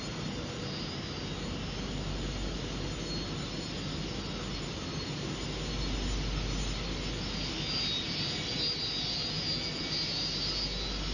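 Steady drone of factory machinery running in a large workshop hall. A deeper rumble swells about five and a half seconds in and again near the end.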